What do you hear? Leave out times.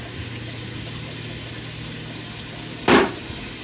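Bacon frying in a pan on a camp gas stove.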